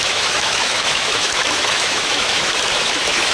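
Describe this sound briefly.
Steady rush and babble of running stream water.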